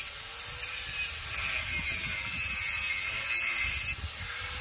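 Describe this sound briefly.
Electric power drill running at a steel window grill in three long runs.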